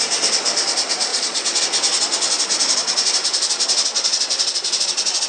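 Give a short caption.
Gauge One live steam model locomotive running past with rapid exhaust chuffs over a steady hiss of steam.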